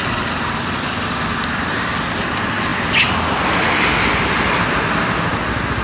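Steady outdoor hiss of distant road traffic, with one brief sharp sound about three seconds in.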